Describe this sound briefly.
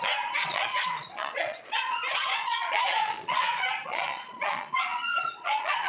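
A litter of puppies yipping and barking all at once, a dense, unbroken chorus of high yelps as they clamour round a person.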